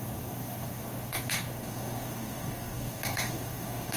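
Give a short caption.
Buttons of a handheld plastic remote control clicking as they are pressed, in quick runs of several presses with short pauses between, over a faint steady hum.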